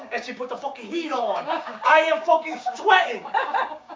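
Several people talking and chuckling, with laughing voices sliding down in pitch around the middle.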